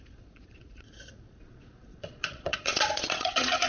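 Kitchen clatter of making an iced drink: after a quiet start, a quick run of clicks and clinks of hard objects begins about two seconds in, some with a short ring like glassware.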